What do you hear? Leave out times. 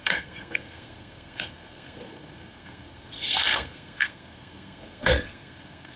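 Small magnetic balls clicking as they snap together, in irregular single sharp clicks with a few short rattling runs.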